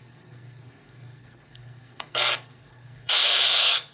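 Midland ER50 emergency radio being switched on: a button click about two seconds in, then a short burst of static from its speaker, and near the end a louder burst of hiss lasting under a second.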